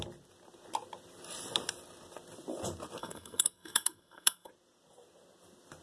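Sharp clicks and light plastic clatter of a toothbrush and toothpaste tube being picked up and handled: a few separate clicks, then a quick run of about four near the middle.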